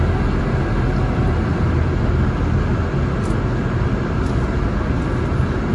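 Steady road noise from a car driving, a low, even rumble with no distinct events.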